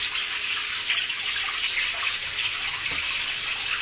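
Kitchen tap running steadily into a sink while boiled macaroni is drained through a small steel strainer, with a few light metal clinks.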